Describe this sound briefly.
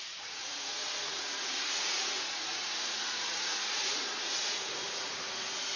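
Ryobi electric pressure washer running while its spray rinses a trailer wall: a steady motor-and-pump hum over the hiss of water spray.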